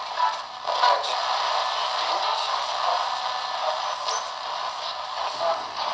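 Ghost box: a modified AM radio scanning continuously across the stations, played through a small plug-in speaker, giving a steady choppy hiss of static with little bass.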